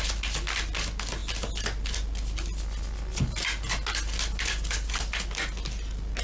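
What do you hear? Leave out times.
A deck of tarot cards being shuffled by hand: a quick, irregular run of light card slaps and flicks, over a low steady hum.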